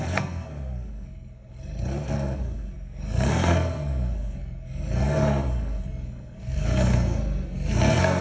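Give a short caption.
BMW E90 320i's four-cylinder engine revved over and over at standstill through an aftermarket quad-tip exhaust.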